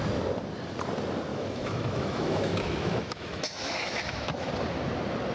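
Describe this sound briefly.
Skateboard wheels rolling on a concrete floor with a steady rumble, broken by clicks and knocks of the board.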